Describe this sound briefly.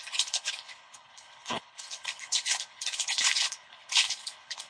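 Plastic wrapper of a trading-card pack crinkling and tearing as it is pulled open by hand, in crackly bursts with a short pause in between.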